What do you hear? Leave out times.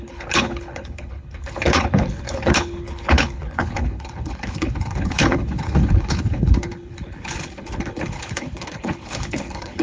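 Irregular knocks, clicks and a few heavier thumps as a jack and a block of wood are handled and positioned under the jacked-up front of an Airstream trailer.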